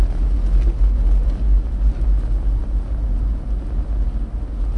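Steady low rumble of a car driving on a snow-packed road, heard through the dashcam inside the cabin: tyre, road and engine noise.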